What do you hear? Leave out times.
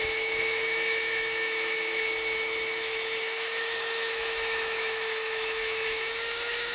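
Power tool with a wire cup brush spinning up and running with a steady high whine as it scours rust off a steel knife blade.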